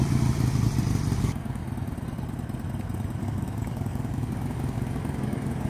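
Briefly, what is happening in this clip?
Harley-Davidson Sportster Iron 883's air-cooled V-twin running as the bike moves off slowly on the clutch.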